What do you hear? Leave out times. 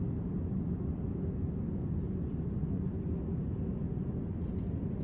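Steady low rumble of a jet airliner's cabin noise in flight, heard inside the cabin.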